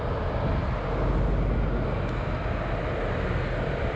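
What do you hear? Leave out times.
Pilot boat diesel engines running steadily with a low hum, mixed with churning wake water as the boat manoeuvres alongside.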